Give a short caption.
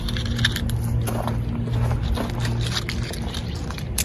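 Dry leaves and Mexican bird of paradise seed pods rustling and crackling in short, scattered clicks as a hand gathers pods from the bush and the leaf litter, over a steady low hum.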